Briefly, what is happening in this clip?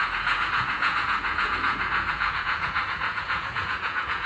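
Sound-fitted OO-gauge model of a GWR Manor 4-6-0 steam locomotive.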